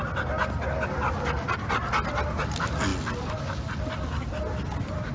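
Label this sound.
dog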